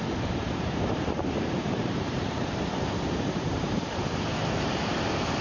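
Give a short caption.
Surf breaking on a rocky shore: a steady, unbroken wash of wave noise.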